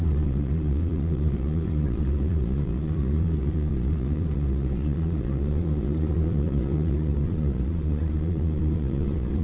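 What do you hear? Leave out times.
Steady low rumble of cabin noise inside an Airbus A320-214 on approach to land: its CFM56 engines and the airflow over the airframe, heard from a window seat over the wing.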